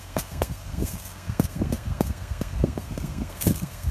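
A plastic seedling plug tray being knocked and brushed to shake out dead seedlings' dried soil plugs: a string of irregular light knocks and rustles.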